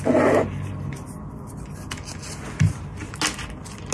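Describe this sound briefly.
Tarot cards handled on a wooden tabletop.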